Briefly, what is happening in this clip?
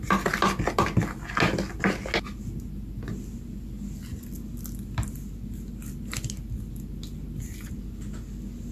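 Kitchen handling sounds.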